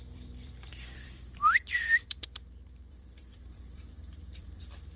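A person whistling: a quick upward-sliding note followed by a short level note, loud and close by, a little over a second in.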